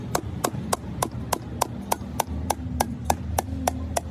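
Steady rapid hammer tapping, about four sharp knocks a second, keeping an even beat.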